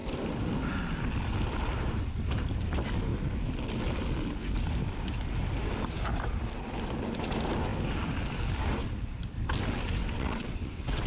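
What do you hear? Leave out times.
Wind buffeting the microphone over the rumble of a mountain bike's tyres rolling fast down a gravel trail.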